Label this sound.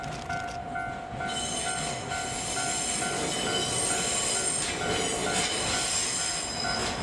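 level crossing, train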